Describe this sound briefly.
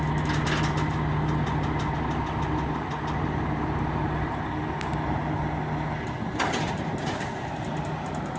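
Semi tractor engine idling while the hydraulic system of a Cottrell 5309 car-hauler trailer works its decks.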